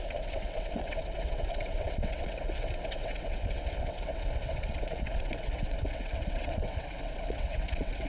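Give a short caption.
Muffled underwater sound picked up by an action camera in its housing: a steady hum and low rumble.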